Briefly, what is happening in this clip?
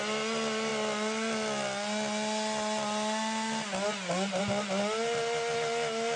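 Two-stroke chainsaw running at high revs while it cuts into a log, carving the wood. Its pitch drops and climbs back several times.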